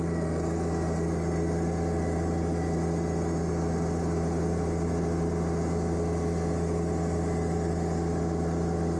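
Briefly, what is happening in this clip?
John Deere 1025R compact tractor's three-cylinder diesel engine running steadily at a constant speed while the tractor drives along.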